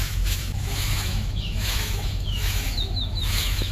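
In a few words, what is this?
broom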